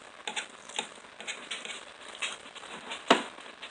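Eating noises: a fork tapping and scraping on a plate in several short clicks, with one louder click about three seconds in.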